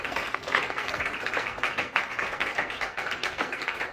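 Small audience applauding, many hands clapping at once.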